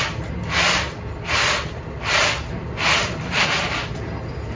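Peanuts and loose shells rustling and swishing on a round woven winnowing tray as it is tossed in rhythm to winnow off the shells. There are six swishes, about one every three-quarters of a second, stopping about four seconds in.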